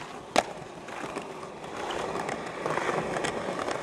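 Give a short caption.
Skateboard wheels rolling steadily over smooth concrete, broken several times by sharp clacks of the board being popped and landed in flatground tricks.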